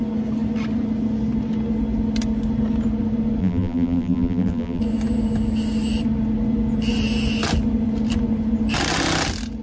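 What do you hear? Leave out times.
Steady low hum.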